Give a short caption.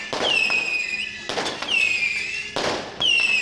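Firecrackers popping irregularly.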